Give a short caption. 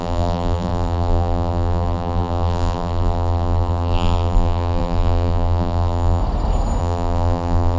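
Dense city street traffic heard from among the vehicles: trucks, vans and taxis running close by, a steady loud din with no single sound standing out.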